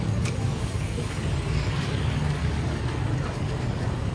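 A steady low rumble of street noise with an even hiss over it from the flat griddle where beef tikki kababs are frying, and a light metal spatula tick about half a second in.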